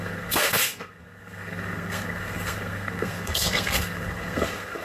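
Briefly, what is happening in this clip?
Nail gun shots into plywood.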